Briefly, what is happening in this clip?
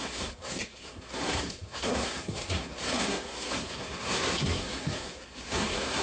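Fabric dust cover being ripped and pulled off the underside of a box spring's wooden frame by hand: irregular tearing and rustling.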